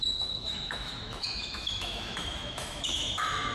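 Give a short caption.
Table tennis rally: the plastic ball clicks off the bats and table, each hit with a short ringing ping.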